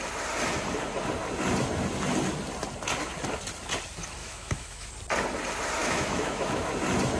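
Rushing, wind-like outdoor noise with a few sharp knocks. It drops away for about a second halfway through, then returns.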